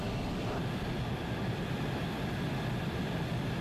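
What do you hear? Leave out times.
Fighter jet engines running on the ground.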